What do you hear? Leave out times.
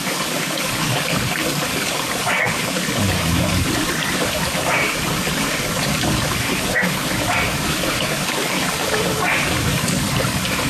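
Stream water trickling steadily.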